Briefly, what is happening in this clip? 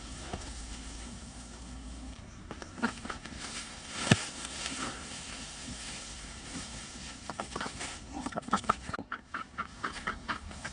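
A duck quacking.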